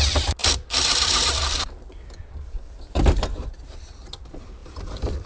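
Cordless drill-driver whirring in short runs as it backs out the radio module's mounting bolts, its motor pitch sliding up and down. It stops about one and a half seconds in. Then come scattered clicks and rattles with one sharp knock, as the sheet-metal radio module is worked loose by hand.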